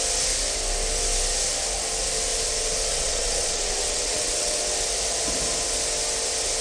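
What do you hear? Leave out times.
Fog machines jetting smoke: a steady spraying hiss. Underneath is a steady hum of several held tones.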